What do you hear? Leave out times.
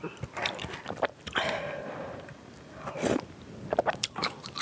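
Close-miked eating sounds: spicy ramen broth being sipped and gulped from the cup and off a spoon, with swallows and chewing, in a string of short irregular slurps and clicks.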